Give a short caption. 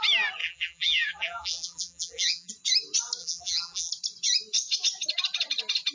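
Caged long-tailed shrike (cendet) singing.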